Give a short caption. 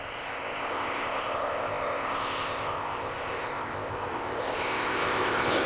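Air Seoul Airbus A321 jet airliner on landing approach passing low overhead.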